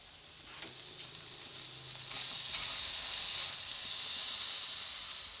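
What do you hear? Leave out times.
Glazed tofu satay skewers sizzling as they grill on an oiled metal rice-cooker steamer strainer, with a few light clicks.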